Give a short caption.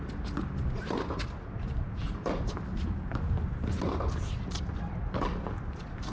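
Tennis rally on a hard court.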